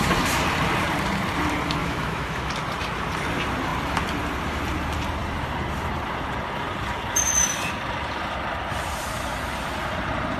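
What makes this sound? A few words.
truck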